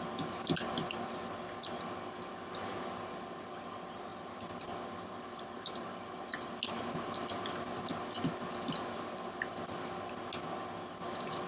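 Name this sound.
computer mouse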